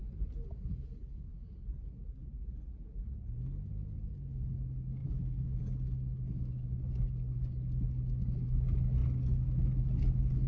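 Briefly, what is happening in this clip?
Dodge Grand Caravan minivan driving on a gravel road, heard from inside the cabin.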